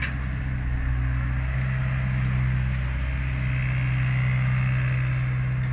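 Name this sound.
excavator engine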